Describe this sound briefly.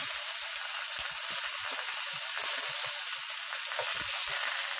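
Semi-dried eel fillets sizzling as they pan-fry in hot oil in a stainless steel pan, with a few sharp taps against the pan.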